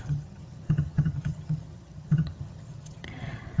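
Scattered clicks of a computer keyboard and mouse, a few quick taps at a time.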